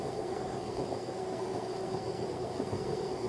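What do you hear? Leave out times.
Boat's outboard motor running steadily at low speed, a constant hum.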